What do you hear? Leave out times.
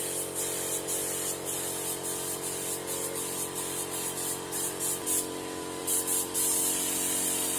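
Hose-fed spray gun hissing continuously as it sprays white paint, over a steady hum.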